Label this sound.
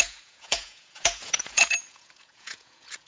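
hammer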